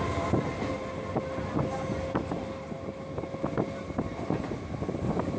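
Passenger train running, heard from on board: the wheels clatter irregularly over rail joints, with a steady high whine that fades out about four seconds in.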